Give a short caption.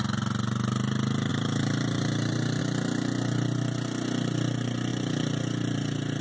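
Arctic Cat XR 700 XT ATV's single-cylinder engine running through a GSE Performance Trail Tamer baffled aftermarket muffler.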